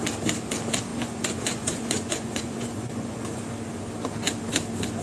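Light, irregular clicking and tapping a few times a second from gloved hands working in a stainless steel mixing bowl, over a steady low hum from kitchen equipment. The sound cuts out for an instant near the end.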